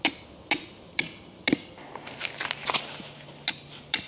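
A 4 lb sledgehammer driving a tent stake into the ground: four sharp strikes about half a second apart, a few lighter taps, then two more sharp strikes near the end.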